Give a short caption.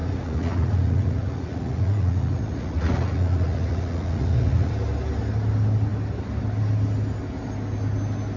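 Wright Eclipse SchoolRun bus under way, heard from its rear seats: a low, pulsing drone from the diesel engine and drivetrain, mixed with steady road noise.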